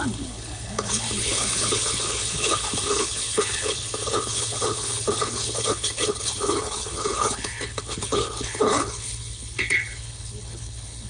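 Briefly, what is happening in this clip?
Tadka for saag (garlic, green chillies, tomato and spices) sizzling in hot oil in a pan while it is stirred, the spoon scraping and clicking against the pan.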